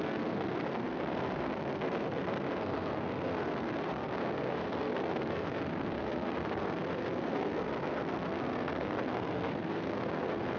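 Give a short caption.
Steady, loud in-flight noise of a Mooney M20C single-engine light aircraft at cruise speed, about 170 mph: engine and rushing air merged into one constant drone with no change in pitch.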